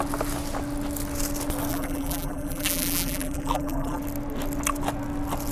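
Close-miked eating sounds: biting and chewing sauced Korean fried chicken (yangnyeom chicken), with many short wet smacks and clicks, over a steady low electrical hum.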